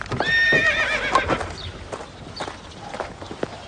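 A high, trembling animal call starting about half a second in and sliding down in pitch over about a second, followed by a few faint knocks.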